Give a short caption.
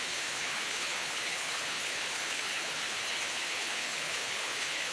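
Steady rain falling on woodland trees and a lawn, an even hiss with no let-up.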